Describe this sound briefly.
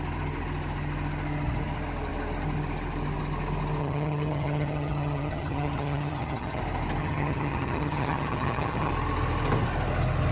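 Automated side-loader garbage truck emptying a wheelie bin: the hydraulic lift arm whines up and down.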